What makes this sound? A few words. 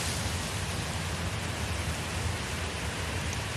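ambient noise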